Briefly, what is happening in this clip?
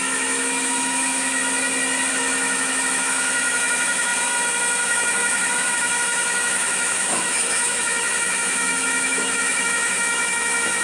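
Flatbed tow truck's winch running as it pulls a car up the tilted bed.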